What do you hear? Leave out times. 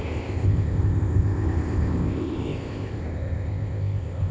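A Class 185 diesel multiple unit passing at low speed, its underfloor diesel engines running with a steady low drone.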